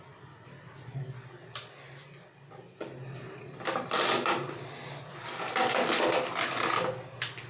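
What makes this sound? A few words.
handling noise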